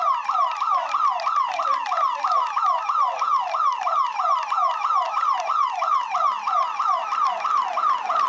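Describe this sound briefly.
A siren sounding in fast, evenly repeated pitch sweeps, steady and loud throughout.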